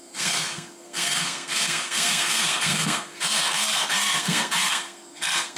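Screwdriver driving a screw into the plastic housing of a dishwasher's combined heater and pump unit, in a run of about ten short turning strokes, roughly two a second.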